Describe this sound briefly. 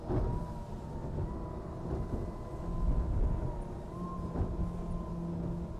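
Iron Boats 767's 300 hp outboard running at speed, a steady engine drone under a heavy rush of wind and water.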